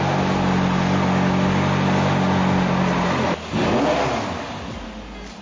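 McLaren twin-turbo V8 just after start-up, holding a loud, steady fast idle. About three seconds in it drops off, then a quick rev blip rises and falls, and it settles to a quieter idle.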